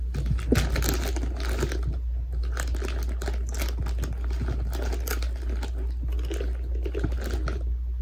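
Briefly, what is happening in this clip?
Close-up crunching and chewing of Takis rolled tortilla chips, a rapid irregular run of crisp crunches, with the foil-lined chip bag crinkling now and then as a hand reaches in.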